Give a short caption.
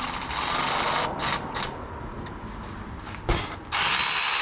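Milwaukee Fuel cordless ratchet spinning bolts in on the golf cart engine.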